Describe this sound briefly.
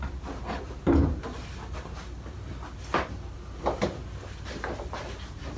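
Wooden knocks and thumps as a large knotty pine tabletop is handled and shifted against its wooden base, about eight of them scattered through.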